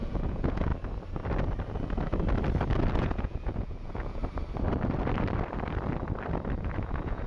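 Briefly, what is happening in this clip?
BMW K1200R Sport's inline-four engine running at low revs, recorded by a camcorder suction-mounted on the bike, with wind buffeting the microphone and frequent short knocks.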